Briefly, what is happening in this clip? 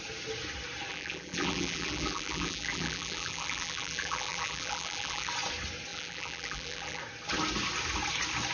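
Bathroom tap running into the sink while the face is splashed and rinsed.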